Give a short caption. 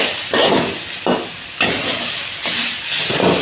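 Minced pork and garlic sizzling in hot oil in a steel wok.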